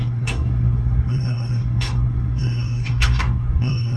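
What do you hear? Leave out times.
Torque wrench tightening oil pan bolts on a Ford 7.3L Godzilla engine: scattered sharp clicks.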